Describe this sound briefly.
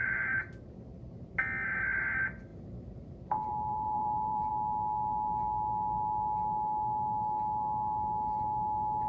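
Emergency Alert System test tones heard through a television's speakers.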